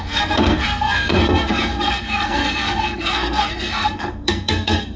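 Slotted plastic spatula scraping and rubbing around the bottom of a nonstick frying pan, spreading a thin film of oil, with two louder knocks against the pan early on. A quick run of sharp clicks comes near the end.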